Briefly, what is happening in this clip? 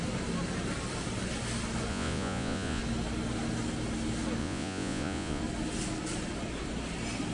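Supermarket ambience: the steady, low droning hum of open refrigerated display cases, with faint voices of shoppers in the background.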